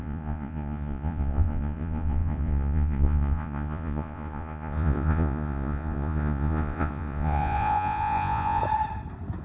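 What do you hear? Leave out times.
Double-headed steam train running, a steady clattering rush heard from an open carriage window.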